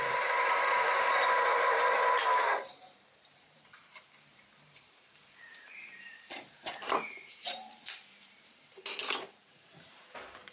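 Sieg SX2P mini mill drilling a 6 mm hole in a metal plate with a twist drill: a steady whine with hiss for about three seconds, then it drops away to faint sound with a few scattered clicks and knocks.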